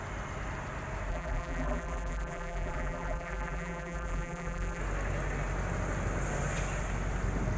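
Steady city traffic at a junction: vehicle engines idling and running, a low steady rumble.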